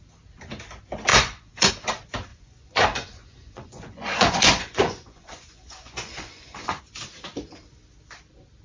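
Off-camera rummaging through craft supplies: a string of irregular knocks, clicks and rustles as things are moved and picked up, the loudest about a second and a half and four and a half seconds in, dying away near the end.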